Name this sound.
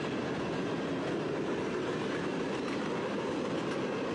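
freight train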